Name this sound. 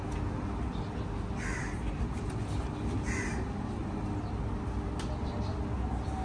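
crow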